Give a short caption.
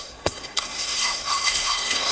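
Raw green coffee beans rattling and scraping in a cast iron skillet as they are stirred with a wooden stick.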